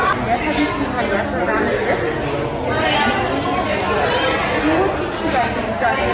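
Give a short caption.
Indistinct chatter of several people talking at once, continuous throughout, in a large indoor room.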